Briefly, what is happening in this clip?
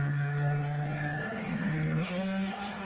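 Car chase: a Ford Capri Mk1 and a police Alfa Romeo Giulia TI with engines running hard and tyres squealing through the turns.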